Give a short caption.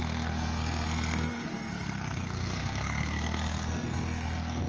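Diesel farm tractor engine running steadily under load as it pulls a seed planter, with a faint whine above the engine note.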